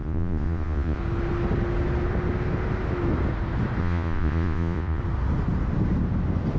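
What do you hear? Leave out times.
Wind buffeting the microphone of a camera on a moving car, over a steady low rumble of tyres and engine.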